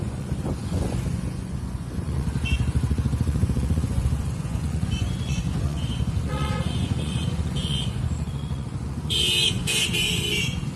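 Motorcycle engine running steadily in busy road traffic, with vehicle horns honking several times in the second half, loudest about nine and a half seconds in.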